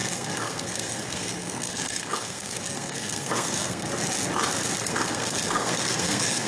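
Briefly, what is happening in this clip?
Stick welding arc from an E6010 electrode running a pass on an open-root steel pipe joint: a loud, steady crackling hiss.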